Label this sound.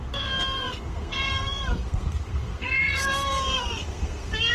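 cat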